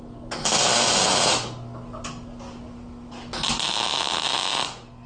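MIG welder arc crackling and sizzling as steel is welded, in two bursts of about a second each: one near the start and one a little over halfway through.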